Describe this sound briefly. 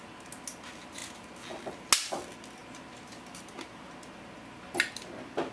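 Clear plastic iPod nano packaging and its paper insert being handled and opened: irregular clicks, taps and rustles of hard plastic.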